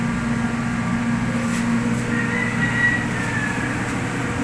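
Ship's engine-room machinery running with a steady low hum; a faint high whine comes in about halfway through and fades after a second or so.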